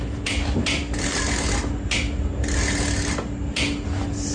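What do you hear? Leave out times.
Metal clicks and rattles of a bicycle rear derailleur and chain being worked on in a repair stand.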